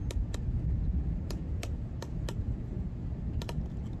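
Thunderstorm ambience: a steady low rumble with about eight sharp, irregular ticks.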